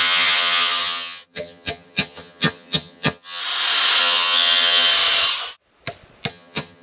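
Cordless drill boring into a wooden stump, running steadily in two spells of about two seconds each. Between the spells and after the second, a quick run of sharp clicks, several a second.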